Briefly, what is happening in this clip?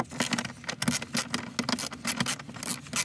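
Quick, irregular clicking and scraping from a hand tool loosening the 7mm screws in a Ford F-150's plastic dashboard trim.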